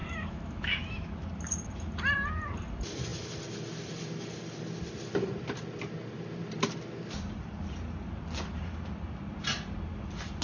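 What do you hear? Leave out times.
House cat meowing.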